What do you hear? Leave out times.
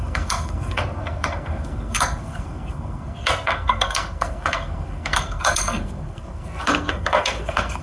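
Irregular light metallic clicks and clinks of hand tools and metal parts, in small clusters, while the intake side of a Hyundai Accent engine is being unbolted.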